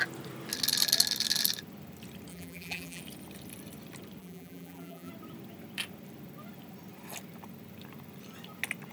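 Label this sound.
drink bottle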